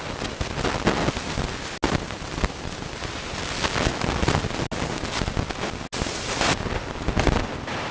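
Longboard wheels rolling over rough asphalt close to a board-mounted camera: a loud, gritty rumble and crackle, with wind on the microphone. It breaks off abruptly three times where clips are cut together.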